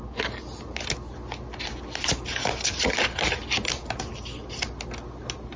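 Tarot cards being shuffled and handled by hand: a run of quick, irregular card snaps and flicks, busiest about one and a half to three and a half seconds in.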